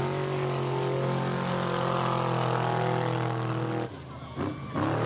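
Unlimited-class off-road trophy truck's engine revving up hard as it launches from the line, holding a high steady note for about four seconds. The note then drops away suddenly and comes back in a couple of quick rising revs near the end.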